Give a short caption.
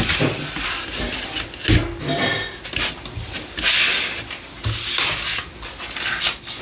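Hands handling wooden wall shelf pieces and their foam packing sheets: rustling and rubbing of the wrapping, broken by a few sharp wooden knocks and clicks as the pieces are moved and set against each other.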